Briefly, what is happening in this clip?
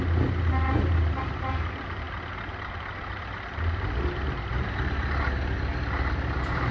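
Heavy trucks driving past one after another, their diesel engines rumbling, swelling and fading as each goes by.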